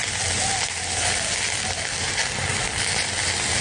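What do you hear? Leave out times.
Prosciutto-wrapped pork loin sizzling on a wire grate over hot charcoal, a steady sizzle with many small crackles as fat cooks and drips onto the coals.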